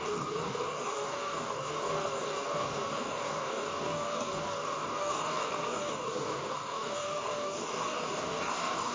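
Electric food processor's motor running steadily, its blade mincing raw boneless chicken cubes. The hum's pitch dips briefly about six seconds in.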